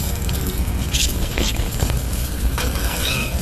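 Semolina pancakes frying in a little oil in a non-stick pan: a faint, steady sizzle, with two light clicks about a second in.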